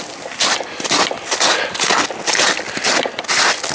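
Footsteps on a snow-covered dirt track, about two steps a second.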